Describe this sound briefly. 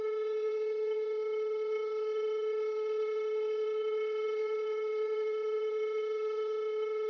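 Civil defense warning siren sounding one long, loud steady tone.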